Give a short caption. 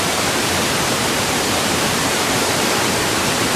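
Joren Falls, a waterfall plunging into its plunge pool, making a steady, dense rush of falling water.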